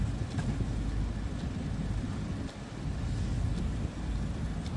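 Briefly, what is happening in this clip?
Heavy diesel plant running steadily: a tracked excavator working beside a site dumper.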